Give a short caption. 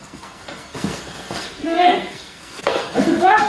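Knee hockey on a wooden floor: a busy run of sharp clacks and knocks from mini sticks.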